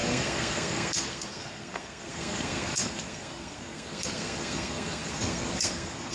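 Hands handling electrical wires and plastic parts inside a scooter's opened front panel: rustling with three sharp clicks spaced a couple of seconds apart, over a faint steady hum.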